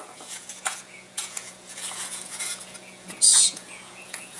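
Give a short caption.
Thin laser-cut balsa and plywood model-aircraft parts being handled, clicking and clattering against each other and the tabletop.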